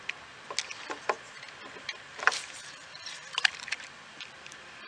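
Irregular light clicks and taps, a dozen or so scattered unevenly, the sharpest about two and a half seconds in, over a faint steady hiss.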